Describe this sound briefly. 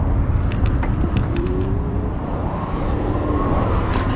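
Wind rumbling over the microphone of a camera on a moving e-bike, mixed with tyre noise on pavement.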